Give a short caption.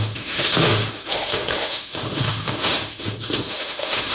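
Brown packing tape being peeled and torn off a cardboard box by hand, in irregular crackling rips with paper rustling between them.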